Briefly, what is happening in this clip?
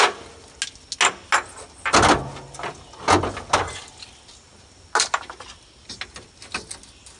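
Scattered clanks and knocks from hands working at a Jeep Cherokee's engine bay and hood.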